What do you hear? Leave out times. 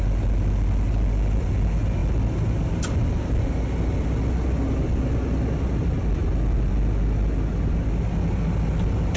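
Vehicle driving, heard from inside the cabin.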